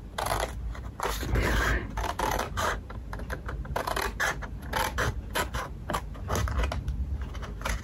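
Scissors cutting along curved lines in patterned craft paper: faint, irregular snips with light paper rustle.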